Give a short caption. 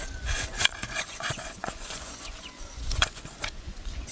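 Fingers tearing apart smoked chicken on an enamel plate.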